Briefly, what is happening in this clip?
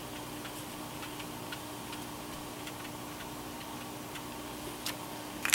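Light, scattered ticks of a Tombow brush marker dabbing colour onto cardstock over a steady low hum.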